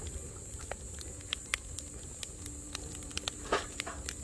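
Split firewood burning in a perforated stainless-steel fire pit, crackling with scattered sharp pops and a low rumble of flame; one louder crackle comes about three-quarters of the way through.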